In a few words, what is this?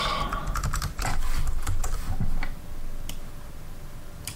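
computer keyboard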